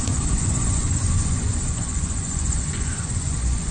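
Insects chirring steadily with a fine rapid pulse, high-pitched, over a steady low rumble, with one short click about a quarter second in.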